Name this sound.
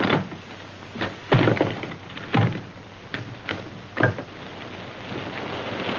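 rain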